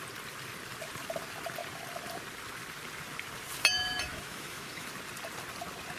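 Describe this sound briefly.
White wine poured from a bottle into stemmed wine glasses, a steady light trickle.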